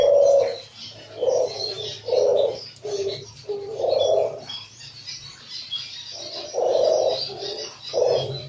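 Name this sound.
dove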